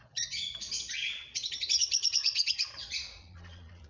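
Caged cockatiels chirping: high calls start about half a second in, then a fast run of about ten chirps a second that fades out near three seconds.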